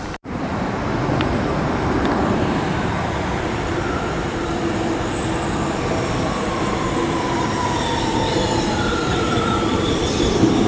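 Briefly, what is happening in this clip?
Trains running through a metro station.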